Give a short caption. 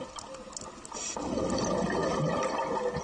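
A scuba diver breathing through a regulator underwater.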